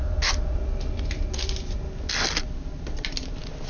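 Paper wrapper of an adhesive bandage being torn and peeled open: a series of short crinkling rips and clicks, the longest a little past halfway, over a low steady hum.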